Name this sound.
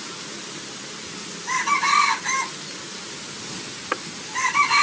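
rooster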